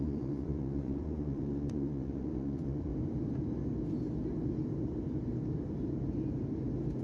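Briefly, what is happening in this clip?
Steady low cabin drone inside a Fokker 100 airliner in flight, from its two rear-mounted Rolls-Royce Tay turbofan engines and the air rushing past the fuselage.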